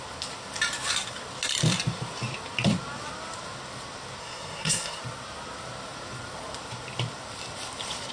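Scattered clinks and knocks of hard objects being handled. The loudest come about two and three seconds in, with another near five seconds.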